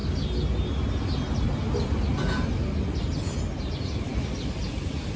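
Small birds chirping in short, repeated calls over a steady low rumble; no welding arc is heard.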